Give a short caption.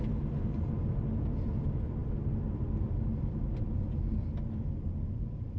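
Car driving, heard inside the cabin.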